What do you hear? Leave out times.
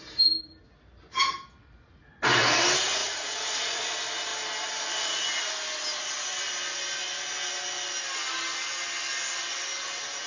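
Two sharp knocks.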